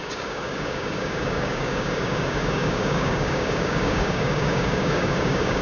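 Steady road and engine noise heard inside a moving car's cabin, slowly getting louder.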